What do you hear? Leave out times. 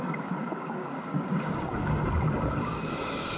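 Scuba diver breathing through a regulator underwater, heard over a steady underwater rush.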